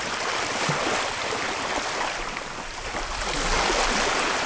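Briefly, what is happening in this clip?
Sea waves breaking and washing onto the shore.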